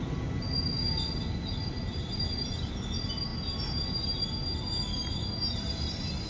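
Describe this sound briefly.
An electric commuter train (KRL) pulls into the station with a steady running rumble.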